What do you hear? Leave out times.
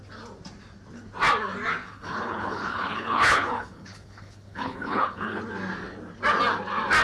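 White Swiss shepherd puppies barking and yipping as they play, in short bursts at irregular intervals.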